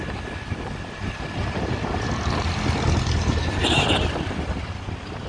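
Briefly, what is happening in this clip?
Motor scooter riding down a street, its engine running under wind buffeting the microphone.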